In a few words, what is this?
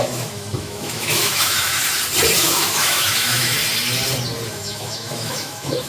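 water tap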